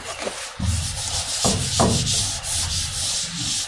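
Whiteboard duster rubbed across a whiteboard, wiping off marker writing in a run of quick scrubbing strokes.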